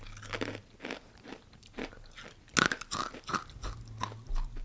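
Close-miked chewing of crunchy murukku snack sticks: irregular crunches, with the loudest bite about three seconds in.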